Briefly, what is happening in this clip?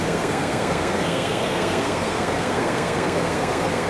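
A steady, even hiss of terminal and crowd ambience with indistinct voices, broken by a few short, faint high tones.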